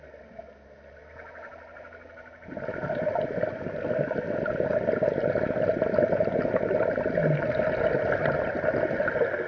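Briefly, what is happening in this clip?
Scuba diver breathing through a regulator underwater.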